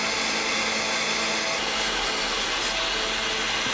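Handheld gas torch burning with a steady hiss, its flame heating a stuck fitting on the engine to loosen it.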